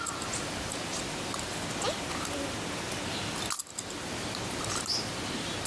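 Steady low background noise with a few small, sharp clicks scattered through it, the loudest about four seconds in.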